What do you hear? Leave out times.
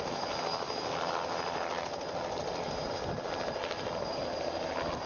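A turbine helicopter running close by.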